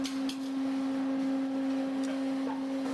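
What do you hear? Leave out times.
Noodle-cutting machine running with a steady electric hum and scattered light clicks.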